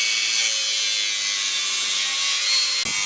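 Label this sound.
circular saw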